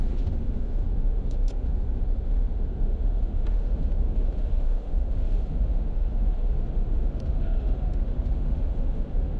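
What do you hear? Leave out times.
Steady low road and engine rumble inside a Ford F-350 pickup's cab while driving.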